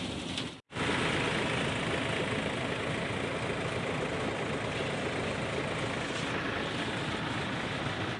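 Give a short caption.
Groundnut thresher running steadily, driven by a tractor, with the machine's constant noise over a low engine hum.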